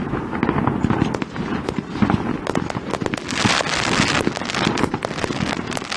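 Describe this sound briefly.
Fireworks display: a rapid, irregular run of bangs from bursting shells, with several stretches of dense crackling.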